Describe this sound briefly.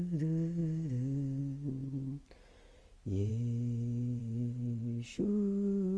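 A man humming a slow, wordless tune on 'la', in three long held phrases with short pauses between.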